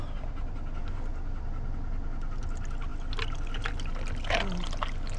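Cola poured from a plastic bottle over ice into a stainless steel tumbler, trickling, with a few sharp clicks of ice and a brief fizzing hiss about three and a half to five seconds in. A steady low rumble of the car cabin runs underneath.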